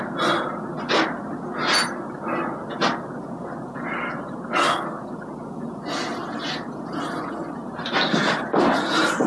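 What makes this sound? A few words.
breathing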